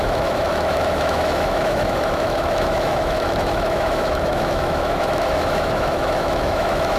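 Honda GX390 single-cylinder four-stroke engine of an off-road buggy, running loud and steady as the buggy drives.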